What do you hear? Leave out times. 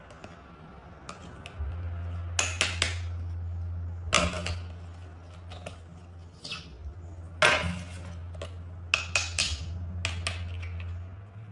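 Sharp clicks and clacks of a phone, a card and a thin metal plate being handled and knocked together, in quick clusters of two or three, over a low steady hum.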